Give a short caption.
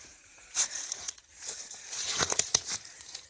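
Dry leaf litter and undergrowth rustling and crackling as someone moves through it, with a few sharper crackles.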